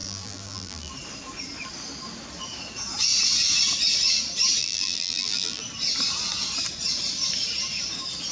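Birds calling: first a short high note repeated over and over, then from about three seconds in a louder, dense chattering of chirps.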